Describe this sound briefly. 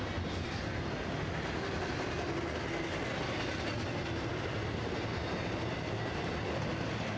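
Long intermodal freight train of double-stack container cars and trailer flatcars rolling past at speed: steady rumble of steel wheels on the rails with the clickety-clack of wheels over rail joints.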